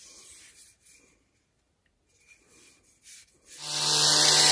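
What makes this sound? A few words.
wood lathe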